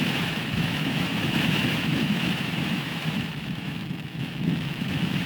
Unnamed Road, Isle of Islay, UK - natural art installation: blown sand on machir bay
fine weather coming in from the West. Stiff breeze and a great sunset. Down on the beach a very exciting art installation was taking place as the breeze shaped and reshaped the sand into extraordinary designs. I put 2 contact microphones with the plates facing the oncoming sand and here for your delight a delectation is the soundtrack to the West Wind installation.
We're here courtesy of the Wildlife Sound Recording Society and their knowledge, enthusiasm and willingness to share skills and techniques with a sound faffer has been great.